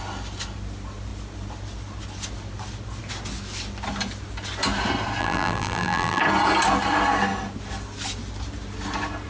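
Metal tool-rest banjo and tool rest being handled and slid into position on a lathe outrigger arm: light knocks and clicks, with a louder scraping slide and a couple of knocks from about four and a half to seven seconds in. A faint steady hum runs underneath.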